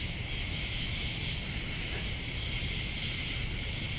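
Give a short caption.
Steady, high-pitched chorus of night insects, unbroken throughout.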